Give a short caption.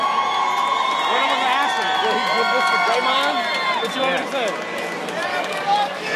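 Arena crowd cheering, with long held shouts and whoops over a babble of many voices.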